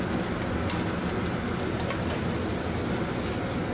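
Pistachio butter sizzling steadily in a sauté pan on a gas range, over a constant low rumble, with a couple of light utensil clicks.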